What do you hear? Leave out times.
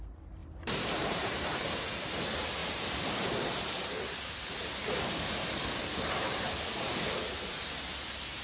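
A microfibre wheel brush rubbing on an alloy rim.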